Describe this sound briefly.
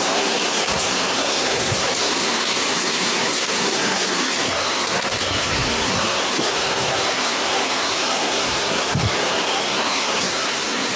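Heavy rain falling steadily and streaming off clay-tiled roof eaves, with scattered louder drips.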